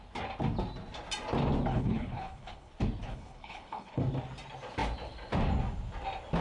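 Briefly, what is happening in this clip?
Claw hammer striking wooden boards in a long series of blows, some single and heavy.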